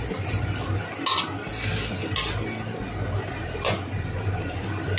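A spatula stirring and scraping white broccoli around a wok as it stir-fries, with four sharp clinks against the pan at uneven intervals over a low steady hum.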